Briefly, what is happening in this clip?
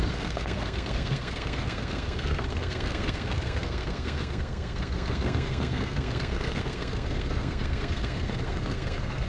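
Steady rain, a continuous even hiss, over a low steady rumble.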